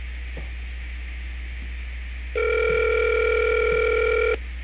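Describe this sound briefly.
Telephone ringback tone on an outgoing call.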